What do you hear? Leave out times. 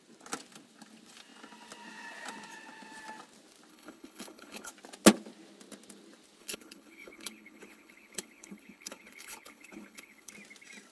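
Folding metal soft-top frame and vinyl cover of a Midas roadster being fitted by hand: scattered clicks, knocks and rustles as the bows are raised and the cover is pulled over and fastened.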